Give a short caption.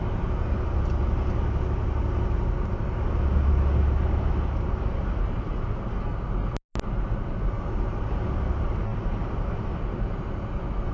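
Steady low road and engine rumble of a vehicle cruising at freeway speed, about 64 mph, picked up by a dashcam's microphone inside the vehicle.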